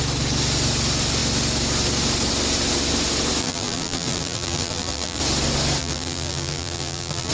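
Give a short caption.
Water jets from a WashTec SoftCare 2 Pro rollover car wash gantry hissing steadily onto a car, over the low hum of the machine's pump and motors, which drops out and returns several times.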